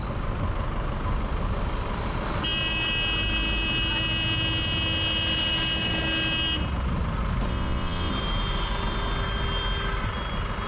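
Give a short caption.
Steady road and engine noise of a car driving, picked up by a dash cam.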